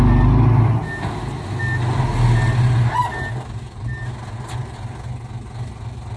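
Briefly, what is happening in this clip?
Loaded dump truck's diesel engine running as it reverses.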